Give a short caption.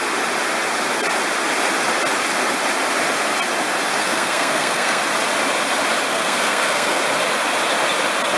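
Steady rush of a waterfall and mountain stream pouring over rocks.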